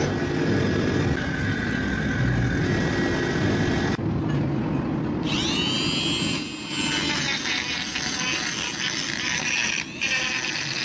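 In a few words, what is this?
grinder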